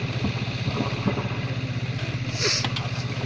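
Steady low mechanical hum with a fine rapid pulse, and a short hiss about two and a half seconds in.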